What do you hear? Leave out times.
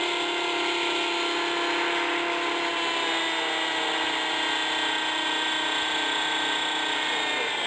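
Radio-controlled model helicopter's drive and rotor running with a steady, loud whine.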